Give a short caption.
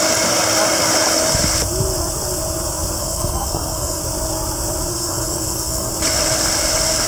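Electric paddlewheel aerator running in a shrimp pond: a steady motor hum over churning, splashing water. The sound changes abruptly a few times.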